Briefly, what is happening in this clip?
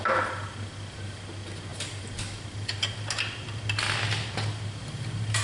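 Scattered clicks and clinks of metal hand tools, a socket on a long extension among them, while a new thermostat is fitted into the engine.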